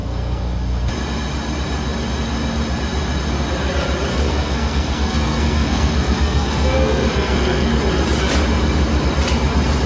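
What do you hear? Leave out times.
Steady machinery hum of a warehouse loading dock, with a few short metallic clanks late on.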